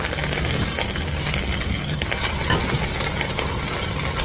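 Grilled cheese sandwiches sizzling lightly on an electric griddle, with two sharp clicks of a slotted spatula against the griddle, one about a second in and a louder one near the middle.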